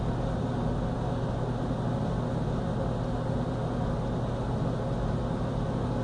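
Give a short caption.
Steady low hum and airy whoosh of a running ceiling fan, unchanging throughout.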